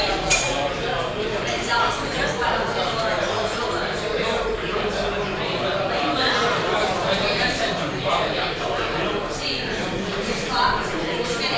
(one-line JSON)
{"title": "SBG, Bar Restaurante Caribe - Jueves", "date": "2011-08-21 14:30:00", "description": "Los jueves hay paella en el menu del Bar Caribe, lo que seguramente tenga algo que ver con que ese día de la semana solamos encontrar el restaurante repleto.", "latitude": "41.98", "longitude": "2.17", "altitude": "866", "timezone": "Europe/Madrid"}